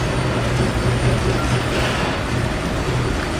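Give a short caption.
Vintage SBB passenger coaches rolling slowly past on the track.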